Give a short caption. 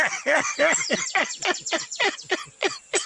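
A person laughing.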